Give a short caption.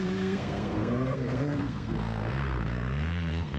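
Several dirt bike engines revving hard and repeatedly, their pitch rising and falling and overlapping, as riders fight for traction climbing a steep, rutted dirt hill.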